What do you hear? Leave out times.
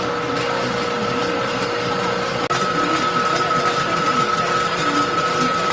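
Envelope gluing machine running steadily: a fast, continuous clatter of its rollers, belts and linkages under a steady whine.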